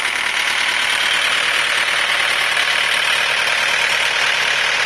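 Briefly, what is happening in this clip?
Compact tractor engine running steadily close by while its front loader works, raising a pallet.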